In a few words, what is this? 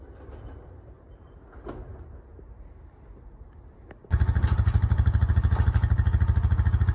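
ATV engine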